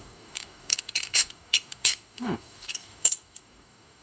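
Steel starter bolts clinking against one another in gloved hands as they are sorted and gathered: about ten sharp, ringing metallic clinks at an irregular pace.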